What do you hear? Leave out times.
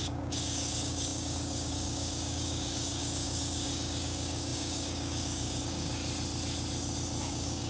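Airbrush spraying paint with a steady hiss, its air stream also shaping a tuft of cotton wool into loose smoke.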